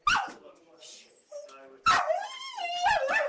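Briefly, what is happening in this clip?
A dog howling and yelping over and over in long, wavering cries with short sharp barks between them, worked up by a cat outside.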